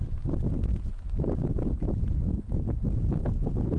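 Wind buffeting the camera microphone: a loud, uneven low rumble that gusts up and down, briefly easing near the end.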